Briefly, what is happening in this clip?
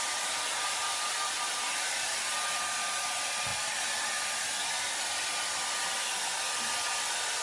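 Handheld hair dryer blowing steadily: a constant rush of air with a thin, high whine.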